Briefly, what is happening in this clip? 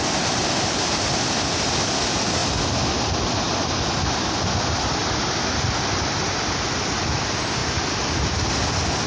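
Ocean surf breaking and washing up a sandy beach: a steady, continuous rushing of waves.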